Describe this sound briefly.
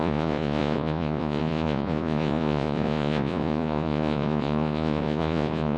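Steady rush of wind over a bike-mounted action camera on a road bicycle descending at about 30 mph, mixed with tyre and road noise.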